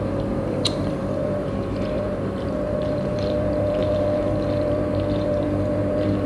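A wooden spoon stirring macaroni salad in a plastic bowl: faint soft scraping and one sharp click about half a second in. Underneath runs a steady hum of several held tones.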